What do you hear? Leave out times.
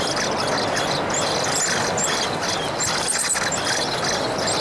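Common blackbird nestlings giving faint, high, thin begging chirps, mixed with light clicks and rustling of the nest material.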